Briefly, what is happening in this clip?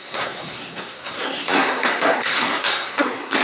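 A detection dog sniffing at a row of scent cans in clusters of quick noisy bursts, with scattered clicks and knocks between them.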